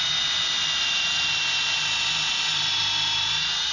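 Power drill running steadily with a high motor whine as a 3/8-inch bit bores about an inch down into a wooden gable truss.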